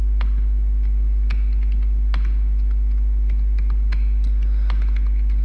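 Computer keyboard keys typed in a few scattered clicks, over a steady low hum that is the loudest sound.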